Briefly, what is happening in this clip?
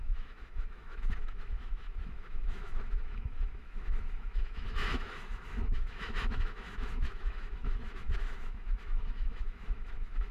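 2013 Trek Rumblefish Pro mountain bike ridden fast over a dirt singletrack: tyres rolling on dirt and the bike rattling over bumps, with a steady wind rumble on the chest-mounted camera.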